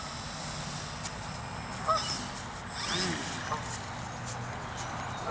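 Electric motor and propeller of a Flyzone Select Scale DHC-2 Beaver RC floatplane whining steadily at low throttle as the model taxis on the water, the high whine fading out about halfway through. Two short honks sound, one near the start and one about one and a half seconds in.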